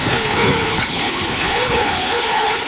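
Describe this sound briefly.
Small two-stroke glow (nitro) engines of several 1/8-scale off-road RC buggies racing together. Their overlapping high whines rise and fall over and over as the throttles open and close.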